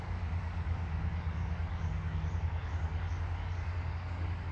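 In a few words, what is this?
rumble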